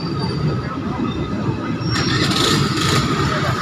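Freight train wagons and brake van rolling past on the rails: a steady rumble of wheels on track, with brighter metallic clatter coming in about halfway through.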